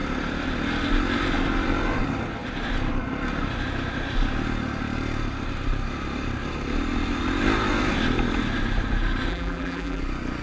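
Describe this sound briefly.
Dirt bike engine revving up and down as it is ridden around a motocross track, heard from on board.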